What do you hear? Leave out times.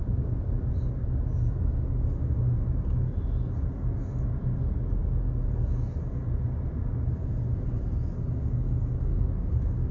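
Car moving at low speed, heard from inside the cabin: a steady low rumble of engine and tyres on the road.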